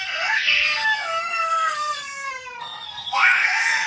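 A toddler crying in long, loud wails, mixed with a talking plush hamster toy that repeats the cries back in a squeaky, higher-pitched voice. The middle cry is drawn out and falls in pitch.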